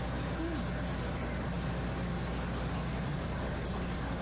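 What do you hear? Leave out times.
A steady, low mechanical hum, like a motor or engine running continuously.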